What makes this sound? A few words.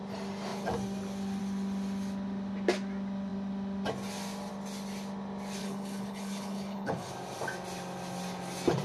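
brick machine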